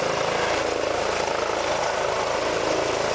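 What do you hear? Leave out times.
Eurocopter EC135 twin-turbine helicopter lifting off from a low hover and climbing away. Its rotors and turbines make a steady, even rush of noise with a faint whine running through it.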